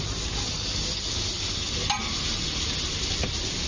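Cubes of butter sizzling and melting on a large hot flat griddle (tawa), a steady frying hiss. A single sharp clink about one and a half seconds in.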